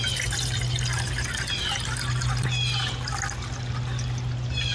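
Water poured in a thin stream into a Lixada 750 ml titanium pot, filling it.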